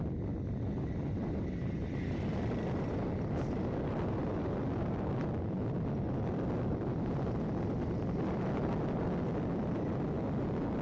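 Phosphate freight train rolling along the tracks, a loud, steady rumble.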